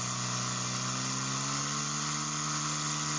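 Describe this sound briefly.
Portable fire-sport pump engine running at high revs under load, pumping water through the attack hoses. It is loud and steady.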